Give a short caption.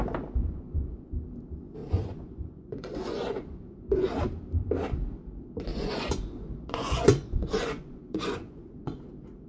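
Wooden spatula scraping chopped vegetables off a cutting board into a metal mixing bowl: a series of rasping scrape strokes.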